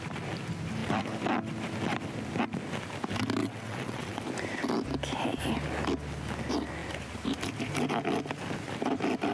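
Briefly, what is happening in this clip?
Hand bone saw cutting through a pronghorn's rib cage, repeated rasping strokes on bone.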